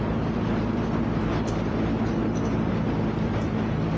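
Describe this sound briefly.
Steady loud machine drone with a low hum, broken by a few faint clicks.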